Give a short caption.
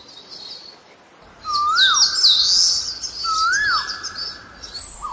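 Birds chirping and singing, many short calls overlapping, with a few whistles that swoop up in pitch now and then.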